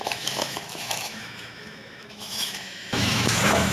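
Hands kneading crumbly rice-flour dough in a steel bowl, with soft crackling and scraping as the moist flour is squeezed and rubbed against the metal. About three seconds in, a low steady hum with hiss comes in suddenly under a louder rustle.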